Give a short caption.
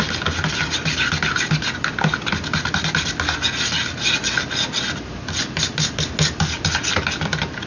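Paint being stirred fast in a small plastic cup with a stirrer: a continuous rapid scraping against the cup's sides and bottom, broken by a few short pauses.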